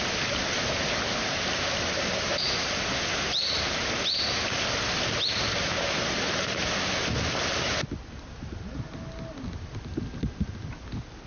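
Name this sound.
outdoor ambience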